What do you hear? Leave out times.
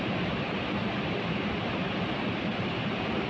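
Sita waterfall pouring down a tall rock face in several streams: a steady, unbroken rush of falling water.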